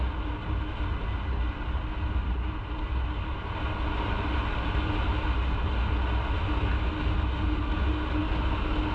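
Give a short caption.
Motorcycle running at a steady cruising speed, a constant engine drone mixed with heavy wind and road noise.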